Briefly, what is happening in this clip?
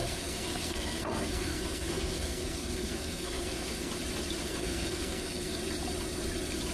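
Kitchen tap running steadily into a sink, with a few clunks of things knocked about in the sink.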